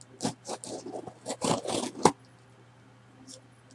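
Scissors slitting the packing tape on a cardboard shipping box: a quick run of scraping, tearing strokes over about two seconds, ending in a sharp click.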